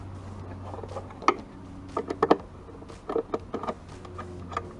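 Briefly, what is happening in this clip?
Irregular clicks, taps and light knocks of a Phillips screwdriver and small screws against a universal 7-inch motorcycle headlight housing as its casing is taken apart, over a faint steady low hum.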